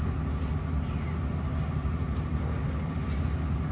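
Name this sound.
mechanical hum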